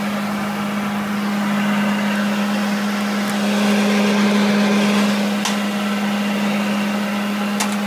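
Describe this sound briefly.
Microwave oven running with a steady hum while popcorn pops inside microwave popcorn bags.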